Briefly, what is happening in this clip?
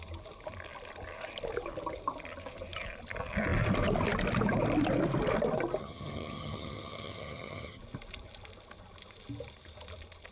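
Scuba diver breathing underwater through a regulator.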